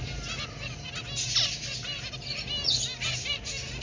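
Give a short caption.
A flock of zebra finches calling, many short chirps overlapping without a break.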